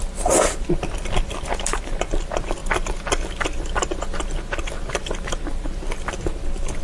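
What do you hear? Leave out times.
Close-miked eating sounds: wet chewing and smacking of chewy rice cakes and glass noodles in spicy tteokbokki sauce, with many small mouth clicks.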